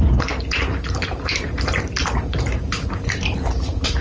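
A small dog lapping water from a stainless steel bowl: a run of quick, faint wet laps, about three or four a second.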